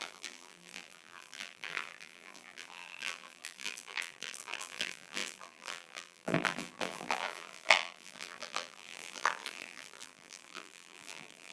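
Dog whimpering in short, excited cries while playing, with several louder, sharper cries in the second half.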